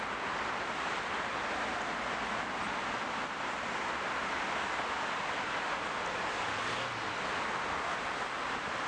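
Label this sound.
city ambience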